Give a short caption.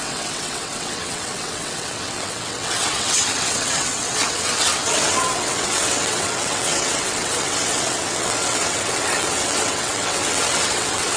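Tyre retreading workshop: a machine hums steadily under scattered clanks and knocks.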